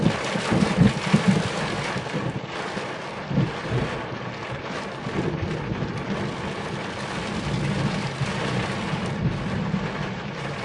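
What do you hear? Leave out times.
Heavy rain falling on a car roof and windscreen, heard from inside the car.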